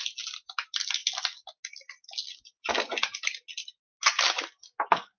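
Trading-card pack wrappers crinkling and tearing as packs are ripped open and handled: irregular crackling in clusters with short pauses.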